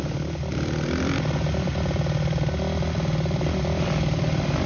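Motocross bike's single-cylinder engine idling steadily, getting a little louder about a second in.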